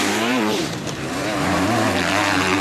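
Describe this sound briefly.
Motocross bike engines revving hard and dropping back again and again, the pitch swinging up and down with gear changes and throttle through the corners. The sound dips briefly a few times.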